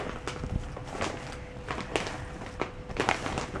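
Light handling sounds: scattered rustles and taps, with a few brief noisy rustles and a faint steady hum underneath.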